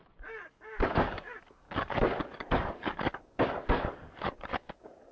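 Duck quacks in rapid, loud runs, coming in several bursts, with one sharp click near the end.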